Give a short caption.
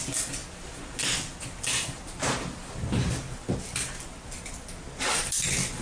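Hockey card packs and cards being handled: an uneven run of sharp clicks, snaps and light crinkles as packs are picked up, turned over and set down, with a few quicker flurries.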